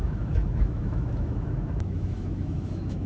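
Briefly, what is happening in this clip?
Steady low rumble of road and engine noise inside a moving car's cabin, with a few faint clicks.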